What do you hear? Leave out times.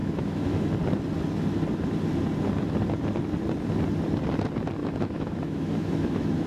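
Steady drone of the Zenith CH-701's engine and propeller heard from inside the cabin in cruising flight, with rushing wind noise.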